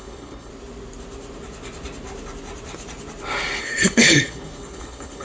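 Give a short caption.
Pencil scratching faintly on drawing paper as outlines are drawn stroke by stroke, over a steady low hum.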